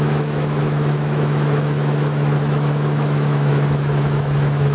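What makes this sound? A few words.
jet ski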